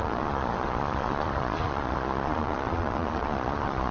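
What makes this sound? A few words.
songbird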